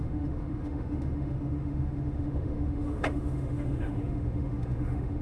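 Steady low road rumble and hum of a car driving, heard from inside the cabin, with one brief sharp sound about three seconds in.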